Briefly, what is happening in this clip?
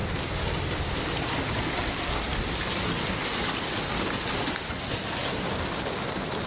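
Heavy hail and rain pelting the ground, a dense steady hiss and clatter.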